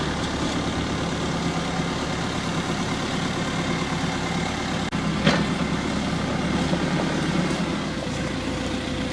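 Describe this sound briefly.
Caterpillar 420E backhoe loader's diesel engine running steadily under load as it carries the front of a pickup on its loader arms.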